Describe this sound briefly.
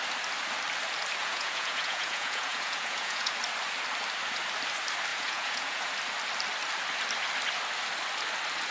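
Steady rain: an even hiss of falling rain with no let-up.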